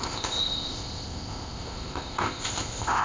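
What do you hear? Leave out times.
Clear plastic protective film crinkling and tearing as it is cut and peeled off a new wireless router, with scattered sharp clicks and short rustles.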